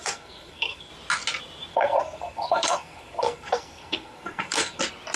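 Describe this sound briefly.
Riced cauliflower being scraped from a Cuisinart food processor's plastic bowl into a glass mixing bowl with a spatula.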